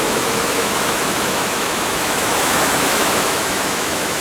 Soundscapes > Nature
Mediterranean sea waves crashing onto shore
Mediterranean sea waves crashing onto the shore.
crashing, shore, waves